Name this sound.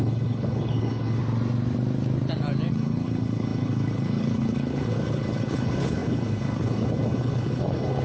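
vehicle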